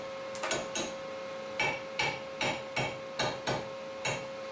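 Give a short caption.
Chipping hammer striking a freshly welded stainless steel stick-weld bead to knock the slag off: sharp metallic taps in quick clusters for most of the time.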